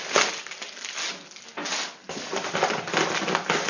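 Plastic packaging crinkling and rustling in irregular bursts as a parcel is unwrapped by hand.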